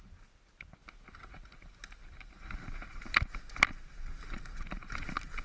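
Downhill mountain bike running down a dirt forest trail: tyre rumble, wind on the microphone and the rattle of chain and frame over roots. It gets much louder about two and a half seconds in as speed builds, with two sharp knocks soon after.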